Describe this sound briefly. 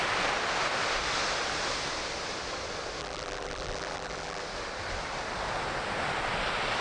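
Ocean surf breaking on a sandy beach.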